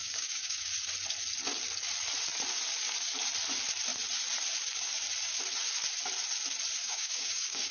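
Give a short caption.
Chopped onions sizzling in hot oil in a non-stick kadai: a steady, even high hiss. Light scrapes and taps of a wooden spatula stirring them come through at scattered moments.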